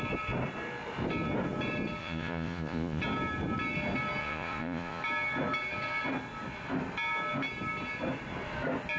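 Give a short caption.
Steam locomotive No. 97, a 2-8-0, moving slowly past with chuffing exhaust and hissing steam while its bell rings steadily.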